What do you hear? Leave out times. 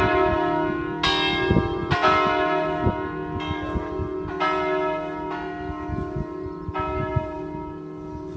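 The three largest bells of a five-bell ring in E-flat are swung electrically and struck by synchronised falling clappers, ringing a rapid overlapping peal over a steady hum.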